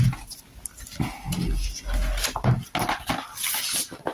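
Handling a large hardcover book: a few short knocks of the book against the table, and the rustle of its paper dust jacket being slid off the cover.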